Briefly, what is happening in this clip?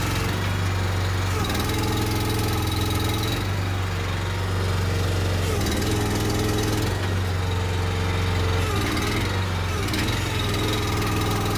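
Small petrol engine of a brick paving machine running steadily, driving its hydraulic pump.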